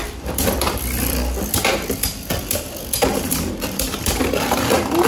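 Beyblade Burst spinning tops clashing and clattering against each other and the walls of a clear plastic stadium: irregular sharp clacks several times a second, the loudest one near the end.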